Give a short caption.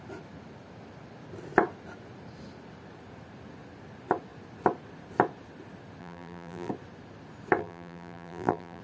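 Kitchen knife chopping food on a cutting board: about a dozen sharp, unevenly spaced strokes with pauses between them.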